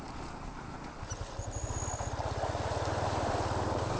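Motorcycle engine running under way, a Yamaha MT-15 single-cylinder, its revs rising about a second in and then holding steady.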